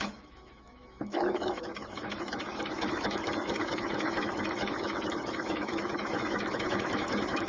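Domestic sewing machine starting up about a second in, then stitching steadily at speed during free-motion quilting. A single sharp click comes just before it starts.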